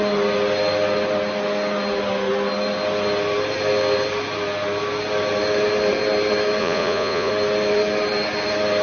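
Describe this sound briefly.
Bagless upright vacuum cleaner switched on.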